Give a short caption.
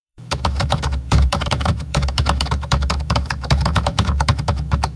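Keyboard typing: a rapid, irregular run of clicks over a low hum.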